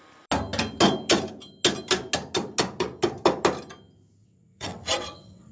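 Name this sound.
hammer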